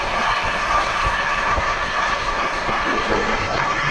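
A concrete pump truck's engine idling steadily in the background, with a thin, steady high whine over it.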